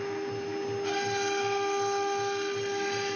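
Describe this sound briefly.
High-speed electric spindles of a CNC wood router running with a loud, steady whine while the cutters mill round speaker holes into a wooden board, with a rough cutting noise underneath.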